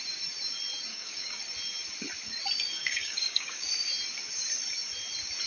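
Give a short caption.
Night insect chorus of crickets and similar insects: several steady high trills overlaid by evenly pulsed chirping.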